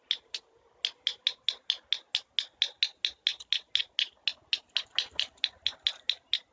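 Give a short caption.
Eurasian red squirrel's repeated chuk alarm call.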